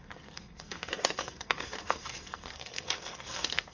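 Paper pages of a handmade journal being turned and handled, rustling and crinkling in small irregular bursts from about a second in.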